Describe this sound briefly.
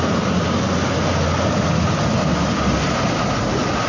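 Light dump truck's engine running as it drives through floodwater: a low rumble under a steady rush of water splashing from the wheels.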